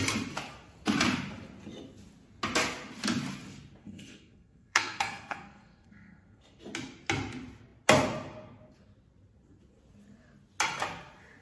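Stainless steel plates being stacked and set down on a table, a string of clattering metallic clanks with short ringing tails.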